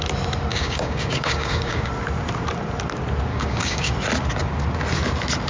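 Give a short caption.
Old rubber roof weatherstrip being pulled out of its channel on a C6 Corvette: faint rubbing and handling noise with a few small clicks.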